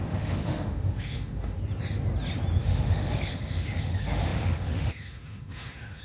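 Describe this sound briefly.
Outdoor ambience of insects chirping in a high, repeated pulsing trill, with birds chirping.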